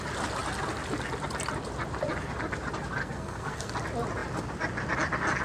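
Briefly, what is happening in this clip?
A flock of mallards quacking and chattering, many calls overlapping.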